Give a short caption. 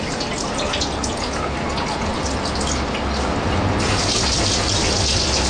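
Tap water running into a bathroom sink and splashing over bamboo cuttings as they are rinsed.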